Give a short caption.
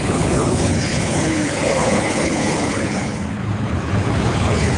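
Passenger trains running through a station at speed: a steady rush and rumble of wheels on rail.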